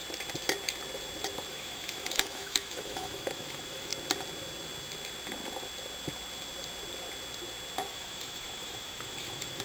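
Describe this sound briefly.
Underwater ambience picked up through a camera housing.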